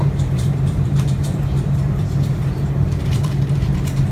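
A steady low hum, with faint, irregular light ticks of fingertips pressing and smoothing a film screen protector on a phone.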